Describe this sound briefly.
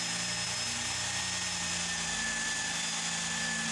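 Corded electric drill running continuously with a steady whine as its spade bit bores into a pumpkin's flesh.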